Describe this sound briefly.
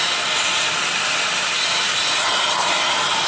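CNC milling machine spindle running while a drill bores into an induction-hardened lathe bedway, a steady machining noise.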